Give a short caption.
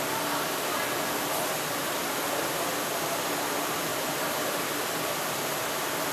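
Steady, even rushing noise with a faint hum running through it. It holds level throughout, with no rise or fall of a passing train.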